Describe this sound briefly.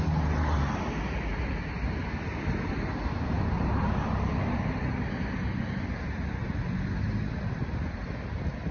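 Steady road traffic noise, with a TTC subway train approaching on the open track and passing close by.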